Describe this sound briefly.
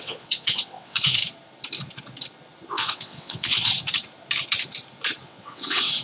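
Typing on a computer keyboard: irregular runs of quick keystrokes with short pauses between words.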